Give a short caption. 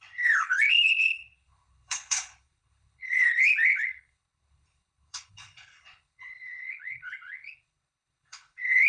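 White-rumped shama (murai batu) singing.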